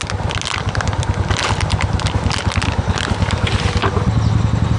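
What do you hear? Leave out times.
Plastic chanachur snack packet crinkling and crackling as it is handled, with many irregular clicks over a steady low hum.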